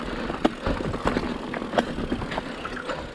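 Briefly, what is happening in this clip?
Mountain bike running down a rough dirt trail: steady tyre noise on the ground, broken by frequent irregular clacks and rattles as the bike goes over bumps.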